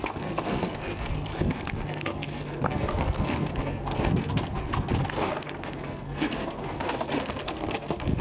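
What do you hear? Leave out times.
Mountain bike clattering and rattling as it rolls down a rocky stone trail: a constant stream of knocks and rattles.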